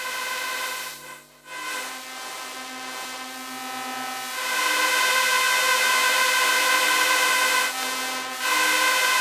micro Elektrosluch 3+
Festival Bien urbain
Jérome Fino & Somaticae
Besançon, France